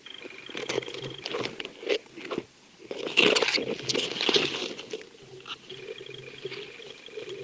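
Irregular crackling, scraping and knocking from a waterproof camera's body as it swings on a rope underwater, with a louder scraping stretch a little before the middle. The sound is muffled by the water.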